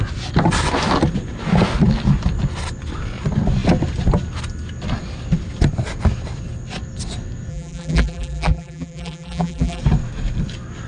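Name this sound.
tool handling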